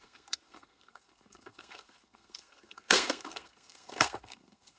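Plastic tool organizer box being handled and opened: light clicking and rattling, then two sharp plastic clacks about a second apart, around two and a half seconds in.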